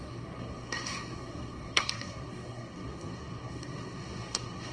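Metal salad servers tossing wet cubed raw fish in a wooden bowl, clicking against the bowl three times, the sharpest about two seconds in, over a faint steady hum.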